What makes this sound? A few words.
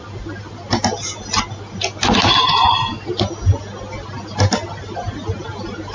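computer mouse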